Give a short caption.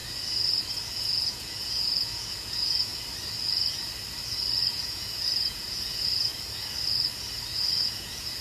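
A steady chorus of night insects trilling at a high pitch, with a faint low rumble underneath.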